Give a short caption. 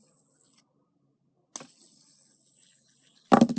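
Fidget spinner handled right against the phone's microphone.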